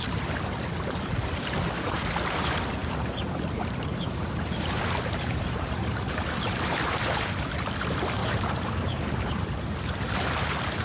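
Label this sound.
sea waves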